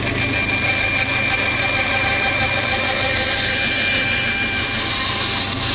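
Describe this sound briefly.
Bandsaw running, its blade cutting notches into a board.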